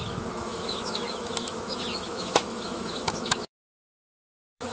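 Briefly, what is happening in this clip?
Honeybees flying around the entrance of a wooden hive, a steady buzzing hum of many bees.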